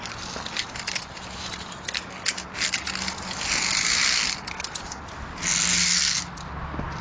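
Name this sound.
carabiner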